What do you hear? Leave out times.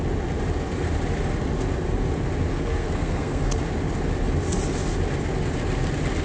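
Steady low rumble of an idling vehicle engine heard from inside the cab, with a faint hiss of rain over it.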